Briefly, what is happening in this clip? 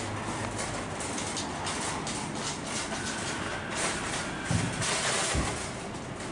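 Wire shopping cart rattling and clattering as it is pushed along on its wheels.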